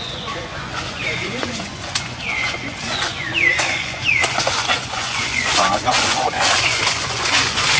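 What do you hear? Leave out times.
Outdoor ambience around a macaque troop: many short, high chirps and squeaks repeat throughout, with a few rising calls and rustling among them.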